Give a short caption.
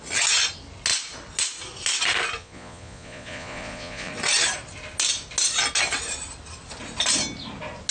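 Hand hammer striking a leaf-spring steel machete blade on a metal post anvil.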